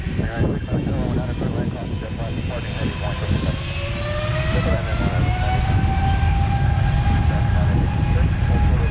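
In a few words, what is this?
jet airliner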